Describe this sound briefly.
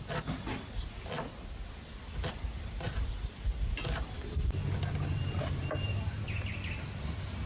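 Kitchen knife knocking against a wooden cutting board while slicing red onion, a handful of sharp, irregular knocks. Faint bird chirps sound in the background.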